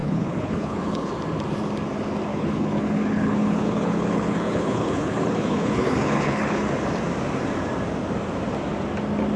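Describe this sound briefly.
City street traffic ambience.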